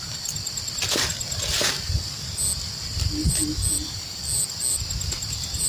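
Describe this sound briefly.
Insects calling steadily from the surrounding vegetation.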